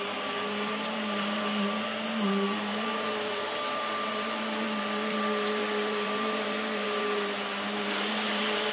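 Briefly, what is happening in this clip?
Eureka AirSpeed Exact bagless upright vacuum cleaner running on a rug: a steady motor hum and hiss.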